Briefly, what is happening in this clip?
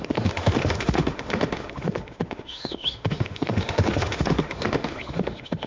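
Battery-powered walking toy horse running, giving a steady, rapid clip-clop of hoofbeats.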